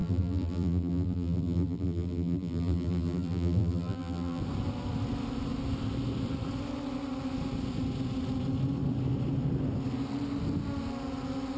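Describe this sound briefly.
Hexacopter's six electric motors and propellers humming steadily, heard from its onboard camera with wind rushing over the microphone.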